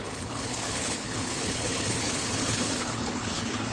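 Industrial sewing machine running, stitching a bias strip folded over cord under a half presser foot for piping; the sewing run eases off about three seconds in over the motor's steady hum.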